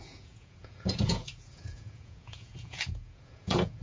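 Double-sided tape being pulled from its roll and pressed onto a wooden strip: a few short, sharp crackles and clicks of handling, spread across a few seconds.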